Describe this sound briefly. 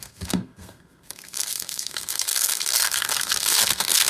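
Silver foil baseball-card pack wrapper torn open and crinkled by hand.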